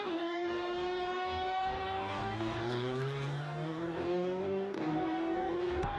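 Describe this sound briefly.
Porsche 991.2 911 RSR race car's 4.0-litre flat-six with open exhaust, very loud.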